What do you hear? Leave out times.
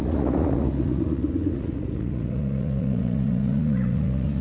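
Cars pulling away one after another, among them a Ford Mustang and a first-generation Mazda Miata, their engines revving as they accelerate.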